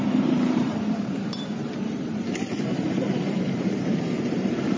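Metal spoon clinking twice against a bowl while scooping dessert, about one and a half and two and a half seconds in, over a steady hum of street traffic.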